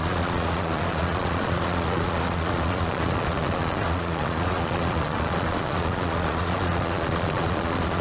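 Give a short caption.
Steady, unbroken rushing noise with two faint high steady tones in it.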